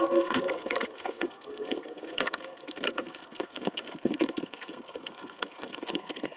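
Plastic trim cover being fitted and pressed into place by hand: scattered light clicks and knocks of plastic, most of them in the first half.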